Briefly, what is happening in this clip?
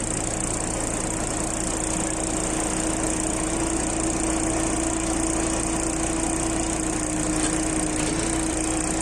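Mini excavator's diesel engine running steadily under load as the machine levers itself up on its boom and blade, its pitch holding nearly constant with slight wobbles.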